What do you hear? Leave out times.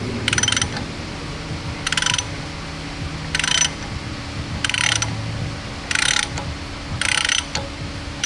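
Ratchet wrench clicking in short bursts as it winds a bearing puller's screw to draw a gear and bearing off the differential shaft.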